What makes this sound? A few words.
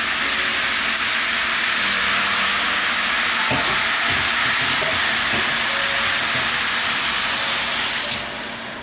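knife chopping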